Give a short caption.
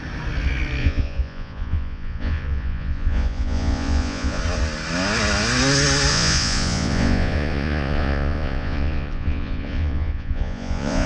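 Motocross bike engine racing hard, its pitch repeatedly rising and dropping as the rider accelerates, shifts and shuts off for corners, heard close up from the rider's own bike with wind rumbling on the microphone.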